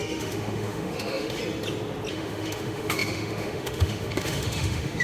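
Badminton rally in a sports hall: sneakers squeaking briefly on the wooden court floor and rackets striking the shuttlecock, with the sharpest hit about four seconds in.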